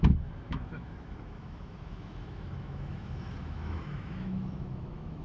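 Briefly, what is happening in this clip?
Mercedes-Benz W123 wagon running, heard from inside the cabin.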